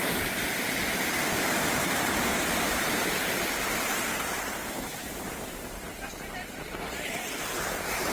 Soundscapes > Nature
📍 Gdańsk 🌊 BALTIC SEA 🔊 Sea Waves Soundscape 🌍 Poland
A unique recording of Baltic Sea captured in Gdansk, Poland. 🗓️ Date: 15.06.2024 🎙️ Details: Soundscape of the Baltic Sea taken during a warmer, sunny day in June.
baltic, field-recording, sea, soundscape, waves